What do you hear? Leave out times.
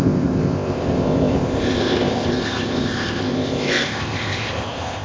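Several race trucks' turbodiesel engines running hard on a wet track, their notes rising and falling as they accelerate and shift gears, over a steady hiss of tyres and spray.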